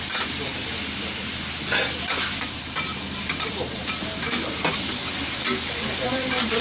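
Skewered beef offal (horumon) sizzling on a flat metal griddle, with sharp clicks of metal tongs tapping and scraping on the plate about every second.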